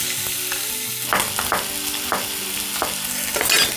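Raw chicken pieces dropped into hot olive oil in a frying pan, sizzling straight away and frying steadily. Several sharp clicks sound over the sizzle, the loudest about three and a half seconds in.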